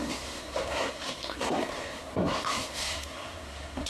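Handling noise from packing a folding bicycle: a few separate light knocks and clicks as parts are moved, the loudest a little past the middle.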